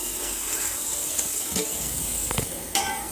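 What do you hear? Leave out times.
Oil sizzling steadily as slices of brinjal and potato fry in a pan, with a few light clicks.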